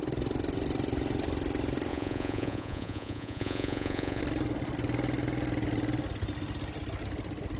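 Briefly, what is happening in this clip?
Quad bike engine running steadily, with a few brief dips in level.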